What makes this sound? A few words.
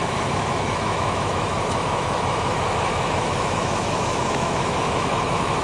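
rain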